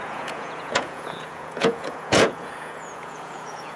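A few light clicks, then one solid thud of a Toyota RAV4 door being shut about two and a half seconds in.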